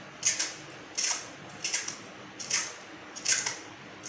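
Hand-held vegetable peeler scraping the skin off a raw potato in short, regular strokes, about one every three-quarters of a second.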